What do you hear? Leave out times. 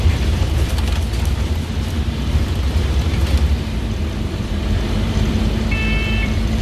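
Scania DC9 diesel engine and ZF Ecomat automatic gearbox of a Scania OmniCity bus heard from inside the passenger saloon while under way.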